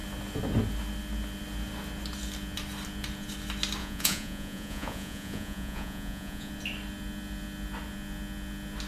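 Steady low electrical hum with a few faint clicks and knocks as a glass bottle and shot glasses are handled on a wooden desk. Near the end, a short pour of liquid into a shot glass.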